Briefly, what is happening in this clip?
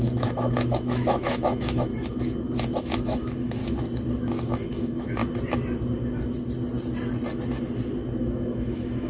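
Knife filleting a small dientudo on a wooden cutting board.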